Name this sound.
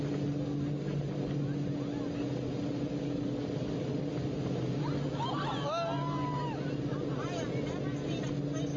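motorboat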